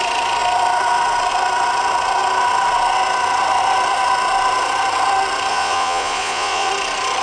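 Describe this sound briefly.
Electric mincer attachment on a stand mixer, its motor running steadily as strips of orange peel are fed through the coarse mincing plate.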